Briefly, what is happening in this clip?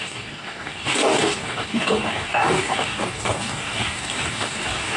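Metal spatula and wire skimmer knocking and scraping against a wok as krupuk crackers fry in hot oil, with a steady sizzle underneath.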